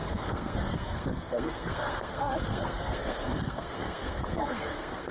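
Wind rushing on the microphone of a hand-carried camera, with short snatches of voices from people walking ahead.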